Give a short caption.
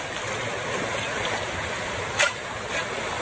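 Shallow stream water running steadily over rocks, with a few short sharp clicks or splashes scattered through it.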